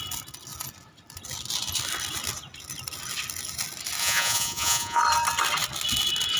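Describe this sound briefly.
Potato curry simmering in a kadhai over a wood-fired clay chulha: a soft, uneven patter and crackle of bubbling and burning wood that comes and goes.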